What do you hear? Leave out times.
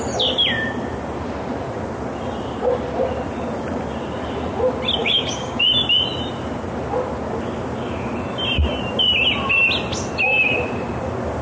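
European robin singing short, high, thin phrases.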